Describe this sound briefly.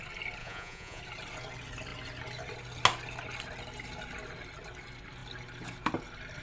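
Greasy water draining out of a stainless steel kitchen sink, swirling down the plughole in a whirlpool.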